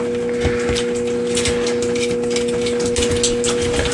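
A steady, even hum of a few pure tones, with faint small clicks and scrapes of a knife working through a cod on a wooden table.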